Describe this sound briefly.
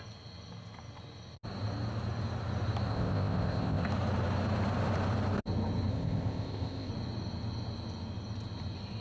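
Insects buzzing steadily at a high pitch.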